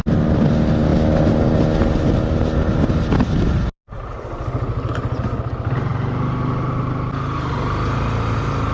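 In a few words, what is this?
motorcycle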